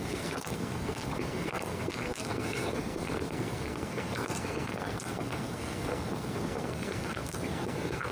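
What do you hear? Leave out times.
A person chewing a bite of a soft slider burger close to the microphone.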